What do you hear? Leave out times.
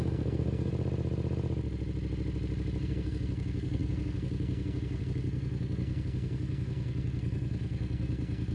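Yamaha MT-07's 689 cc parallel-twin engine running through a Dominator HP3 exhaust with the dB killer removed.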